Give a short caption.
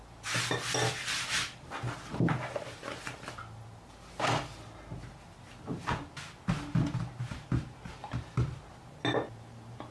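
Countertop handling noises as pizza dough is floured and worked by hand: scattered knocks and taps.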